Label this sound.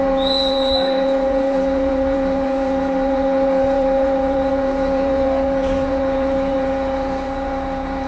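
horn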